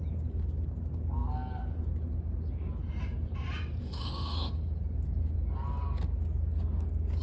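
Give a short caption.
Sheep bleating.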